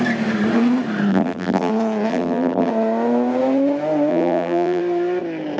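BMW M3 hillclimb race car accelerating hard out of a hairpin, tyres squealing as it slides through the bend at the start. The engine note climbs steadily through the gears, dropping sharply at an upshift about one and a half seconds in and again near the end.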